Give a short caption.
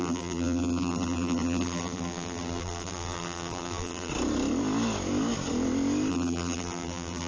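KTM enduro dirt bike engine, heard close up on board at racing speed, revving up and down again and again as the throttle is opened and closed through the gears.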